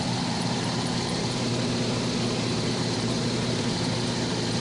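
Heat pump air handler's blower motor and squirrel-cage fan running steadily: a constant hum over a rush of air. The motor is noisy and vibrating, typical of worn motor bushings.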